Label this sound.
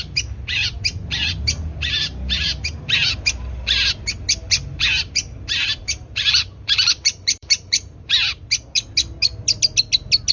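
shrike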